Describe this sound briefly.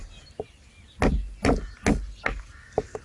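A wooden pestle pounding fresh ginger on a wooden chopping board, smashing the root flat.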